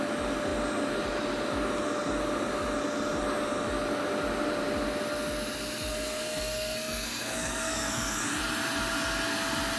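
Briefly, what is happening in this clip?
RevAir reverse-air hair dryer's suction motor, set to 5 of its 7 settings, spinning up and running with a steady whine over a rush of air.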